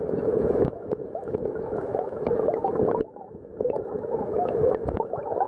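Highland stream heard from underwater: a steady, muffled rush of gurgling water and bubbles from a small cascade, flecked with many small bubble pops.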